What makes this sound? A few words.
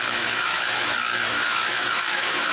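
core drill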